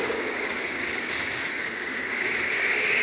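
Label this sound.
car crash impact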